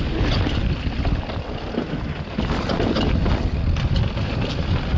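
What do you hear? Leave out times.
Mountain bike riding fast down a rough dirt trail, heard from a chest-mounted camera: tyre noise on dirt, with the bike rattling and knocking over bumps and wind buffeting the microphone, the level swelling and dropping as speed changes.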